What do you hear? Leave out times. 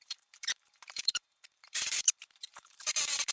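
Metal clicks and scraping as a garden tractor's rear wheel is fitted onto its hub studs by hand.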